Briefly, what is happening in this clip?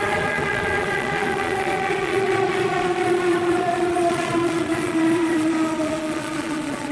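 Berlin S-Bahn class 485 electric train's drive whining, a howl of several tones that falls steadily in pitch as the train slows into a station, over a running rumble.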